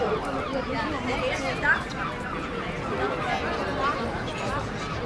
Den Haag, Nederlands - Bar terraces
Grote Markt. On a very sunny Saturday afternoon, the bar terraces are absolutely completely busy ! Happy people discussing and drinking.